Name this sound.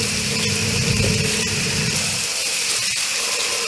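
shower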